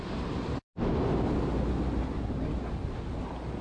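Ocean surf washing over and around rocks, mixed with wind buffeting the microphone as a steady rushing noise. The sound drops out completely for a moment just under a second in, then carries on.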